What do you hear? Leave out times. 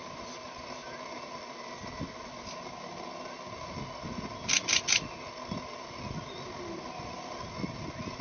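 Camera shutters firing: single clicks and quick runs of two or three frames, over a low, uneven rumble.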